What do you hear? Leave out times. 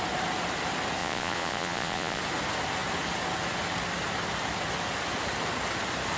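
Heavy rain pouring down steadily on leaves and ground.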